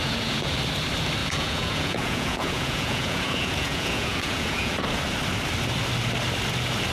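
Steady outdoor background noise like distant road traffic, with a few short sharp knocks, the loudest about two and five seconds in.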